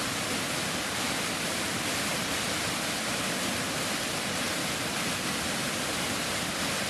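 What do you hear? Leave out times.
Waterfall pouring over a rock ledge: a loud, steady, unbroken rush of white water.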